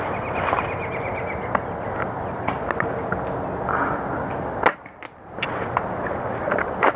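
Brush rustling with a few sharp clicks of airsoft shotgun fire, the loudest and sharpest about five seconds in, then a quick run of clicks near the end.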